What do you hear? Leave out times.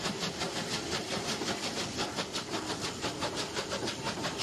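Bulleid three-cylinder light Pacific steam locomotive 34070 working a train: a rapid, steady beat of exhaust chuffs with hissing steam, while the wheels of the coaches clatter over the rail joints as they roll past.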